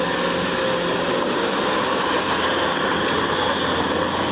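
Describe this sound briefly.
Bobcat S570 skid steer loader's 61 hp Doosan diesel engine running steadily while the machine works its bucket and drives over gravel.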